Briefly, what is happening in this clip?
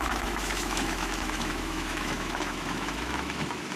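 A car engine running low and steady as the car pulls up.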